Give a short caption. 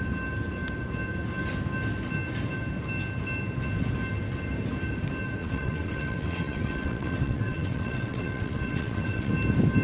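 Double-stack intermodal container train rolling slowly past.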